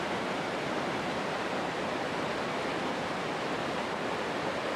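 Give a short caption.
Fast mountain stream rushing over rocks in white-water rapids: a steady, even rush with no breaks.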